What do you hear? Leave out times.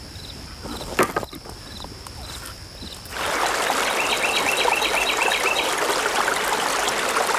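The tail of a common loon's call.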